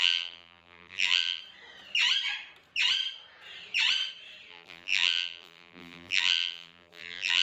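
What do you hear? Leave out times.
Alexandrine parakeets calling.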